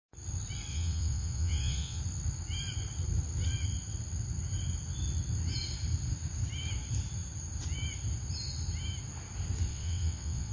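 Forest ambience: a steady high insect drone, a bird repeating a short chirping note about once a second, and a low rumble of wind or handling on the microphone.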